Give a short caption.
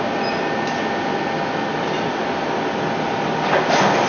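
A kitchen knife knocking and scraping on a plastic cutting board, with light taps of food and utensils on a plate, as squid is sliced for sashimi. Scattered sharp knocks over a steady hum.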